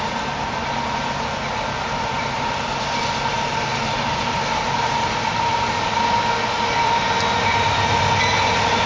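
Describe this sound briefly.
Canadian Pacific freight train led by two GE AC4400CW diesel locomotives approaching.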